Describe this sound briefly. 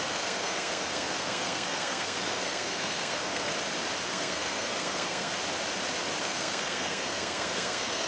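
Small waterfall and rocky creek rushing steadily.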